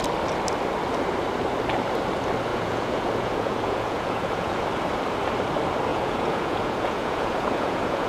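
Fast-flowing river water rushing steadily past the bank, with a few faint clicks about half a second in.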